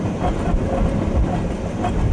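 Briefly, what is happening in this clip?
Electric passenger train running along the line, heard from the driver's cab: a steady rumble of wheels on rails with clicks and knocks over rail joints, and a faint high whine that slowly falls in pitch.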